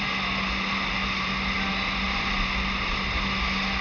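Motorboat engine running steadily at speed, a constant hum under the rushing noise of the churning wake behind the stern.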